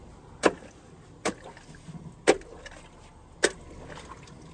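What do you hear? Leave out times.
Hatchet chopping at roots and packed earth.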